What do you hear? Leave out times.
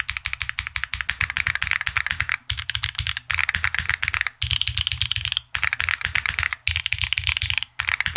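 Continuous fast typing on a Wilba.Tech Salvation 60% custom mechanical keyboard: lubed Gateron Ink Black V2 linear switches under GMK keycaps, in a leaf-spring-mounted aluminum case. The keystrokes sound very clean, with no ping or case resonance.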